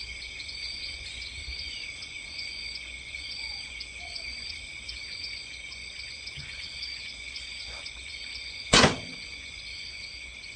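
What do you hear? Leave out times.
Steady outdoor insect chorus: several high, even drones with a small chirp repeating over them.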